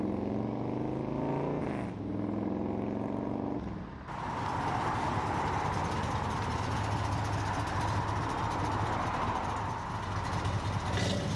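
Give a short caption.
Loud American car engines, V8s, running and revving.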